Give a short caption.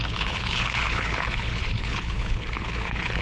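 Bicycle tyres rolling over a gravel road, a steady crunching crackle, with a low wind rumble on the microphone.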